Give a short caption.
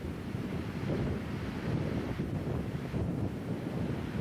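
Small waves breaking on the shore, a steady hiss of surf.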